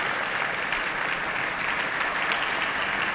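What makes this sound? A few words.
applause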